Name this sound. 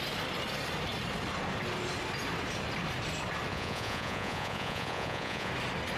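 freight wagons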